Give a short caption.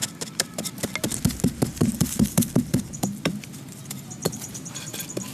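Hand work on a frame of wooden poles.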